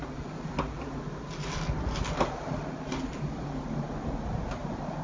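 Small plastic LEGO pieces clicking as they are handled and pressed together: a scatter of light clicks, a small cluster about one and a half seconds in and the sharpest near the end.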